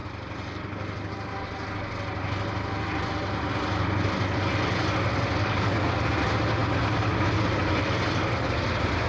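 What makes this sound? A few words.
diesel locomotive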